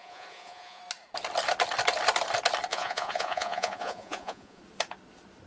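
KitchenAid hand mixer with a wire whisk whipping cream to stiff peaks in a glass bowl. A steady motor hum becomes, about a second in, a much louder rattling whir as the whisk clatters in the bowl. It stops about two-thirds of the way through, followed by a couple of single clicks.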